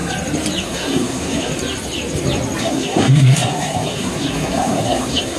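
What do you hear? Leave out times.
Birds chirping with many quick short calls, along with cooing calls.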